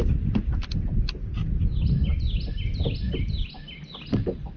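A songbird sings a short two-part phrase about six times in quick succession, starting about two seconds in and stopping a little after four seconds. Underneath is a steady low rumble with scattered light clicks.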